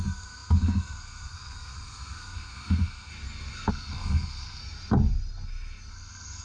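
A few dull, low thumps at uneven intervals, the loudest about five seconds in, over a faint steady hiss.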